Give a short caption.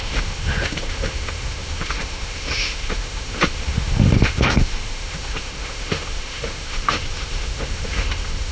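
Inflatable dinghy moving across choppy water: a steady low rumble of water and wind around the boat.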